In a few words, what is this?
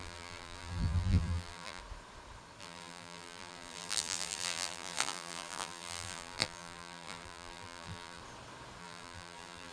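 wind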